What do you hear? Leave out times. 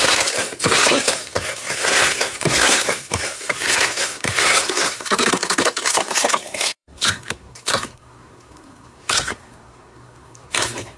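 Hands stretching, pulling and squishing slime, making a dense run of sticky clicks and pops.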